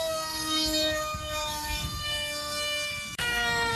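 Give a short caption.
Small RC plane's motor whining overhead.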